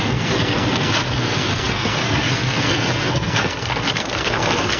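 Car driving in heavy rain, heard from inside the cabin: a steady low engine and road hum under a dense hiss of rain on the windscreen and wet tyres.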